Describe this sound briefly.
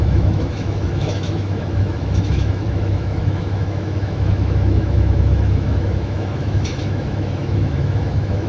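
Steady low rumble of a Scania coach's engine and road noise, heard from inside the cabin while it drives. A few brief faint clicks sit on top of the rumble.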